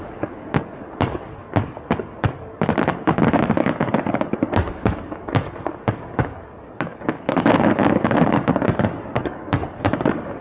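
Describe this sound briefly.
Aerial firework shells bursting in a dense finale barrage.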